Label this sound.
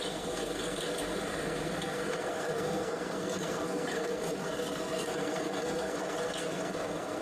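power tool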